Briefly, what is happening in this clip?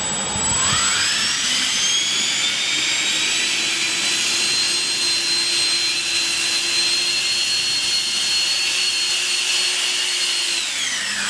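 ChangeSun 64mm 12-blade electric ducted fan, driven by a 3200kV brushless motor, whining as it is throttled.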